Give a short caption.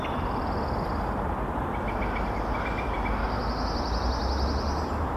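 Female bald eagle calling.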